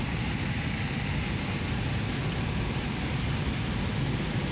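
Steady rush of air around a light aircraft's cockpit in flight with the engine shut down, no engine sound.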